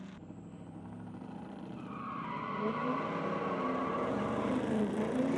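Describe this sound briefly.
Two trucks racing off the line on a drag strip: engines at full throttle, getting louder as they come past.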